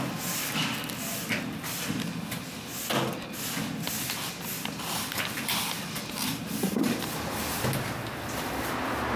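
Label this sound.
rustling material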